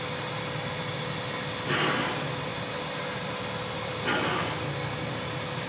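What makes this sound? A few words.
steam locomotive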